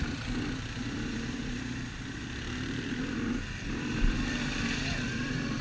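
Engine of an off-road vehicle running on the move, the throttle easing off briefly a few times.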